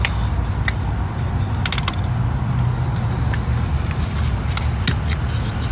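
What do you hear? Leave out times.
Scattered light clicks and knocks from handling a bottle of automatic transmission fluid as it is poured in.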